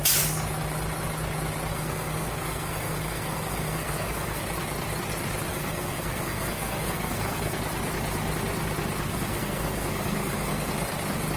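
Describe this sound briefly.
Heavy dump truck's diesel engine running steadily.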